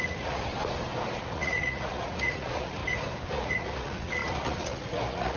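Frigidaire Gallery over-the-range microwave's keypad beeping as its buttons are pressed: about six short high beeps spread over five seconds, with a sharp click about half a second in.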